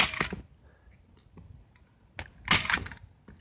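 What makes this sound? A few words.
staple gun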